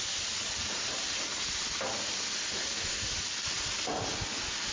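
Marinated pork chops sizzling on a hot gas grill grate, a steady hiss of fat and marinade frying. Two light clicks, about two and four seconds in, come as the tongs turn the chops.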